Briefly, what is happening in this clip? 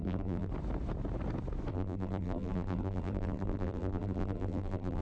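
Steady wind rush on the microphone from riding a touring motorcycle at highway speed, with the engine's drone underneath.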